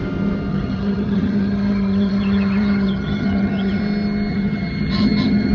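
Electric motor and propeller of a distant E-flite Carbon-Z Cessna 150T RC model plane: a steady drone holding one pitch.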